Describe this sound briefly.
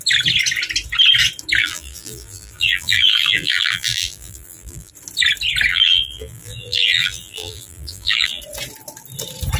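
A flock of budgerigars chirping and chattering in short, irregular bursts.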